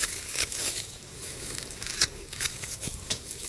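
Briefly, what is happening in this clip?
Hand pruners snipping through the thick leaves of an iris clump.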